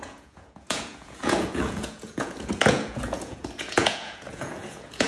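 Cardboard box torn open by hand: the taped top ripped apart and the flaps pulled open, a run of sharp rips and knocks with cardboard rustling between them.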